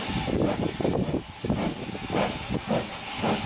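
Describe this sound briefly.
Small saddle-tank steam locomotive pulling away with its train.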